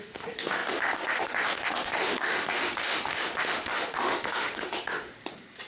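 Applause from a small audience, starting about half a second in and dying away near the end.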